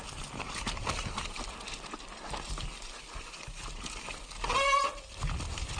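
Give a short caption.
Mountain bike descending a wet, muddy and stony forest trail.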